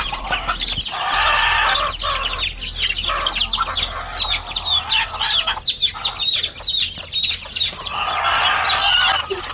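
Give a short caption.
Young chickens peeping continuously in rapid, high, falling chirps, with lower clucking calls breaking in every so often.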